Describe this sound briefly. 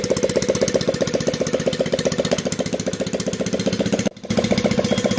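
Rebuilt 110cc single-cylinder four-stroke step-through motorcycle engine running steadily at idle, a rapid even exhaust beat.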